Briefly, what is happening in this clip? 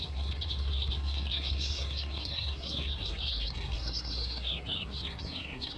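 Birds chirping in a steady stream of short, quick calls that slide down in pitch, over a steady high-pitched whine and a low hum.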